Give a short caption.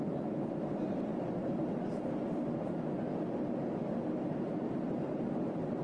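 Steady cabin roar inside a Boeing 737-300 at cruise: the CFM56-3 turbofan engines and the air rushing past the fuselage make an even, unchanging rumble.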